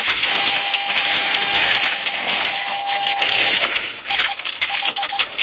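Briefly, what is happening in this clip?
Heavy storm rain pelting a car's roof and windows.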